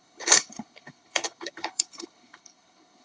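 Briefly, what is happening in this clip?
Irregular metallic clicks and small rattles as a CB microphone's four-pin plug is fitted and tightened into a microphone tester's socket and the handset is handled.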